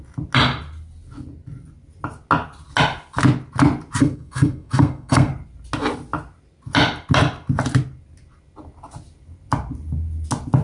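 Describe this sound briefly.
Chef's knife slicing raw carrot into thin strips on a wooden cutting board.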